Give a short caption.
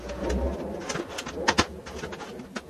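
Metal ball-bearing drawer slide rolling with a few sharp clicks.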